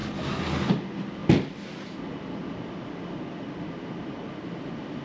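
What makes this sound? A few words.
knocks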